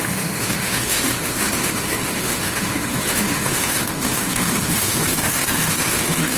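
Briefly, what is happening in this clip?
Hard plastic wheels of a child's tricycle rolling over paving stones.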